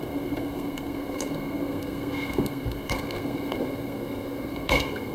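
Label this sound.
computer keyboard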